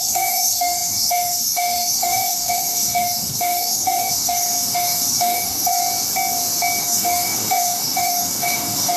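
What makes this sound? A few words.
crossing bell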